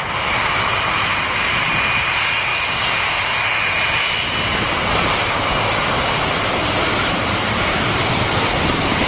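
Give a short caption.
Boeing 747's four turbofan engines at high power as the jet rolls along the runway: a loud, steady roar with a high whine from the fans.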